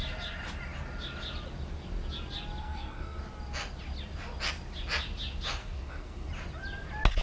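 Birds chirping in quick short notes, with a few longer whistled calls, over a steady low rumble. Near the end a louder burst of sharp clicks and knocks cuts in.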